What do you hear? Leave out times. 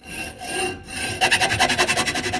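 Hacksaw cutting through an aluminium T-track held in a vise.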